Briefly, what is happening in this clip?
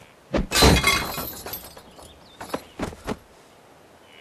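A sudden shattering crash of something brittle breaking.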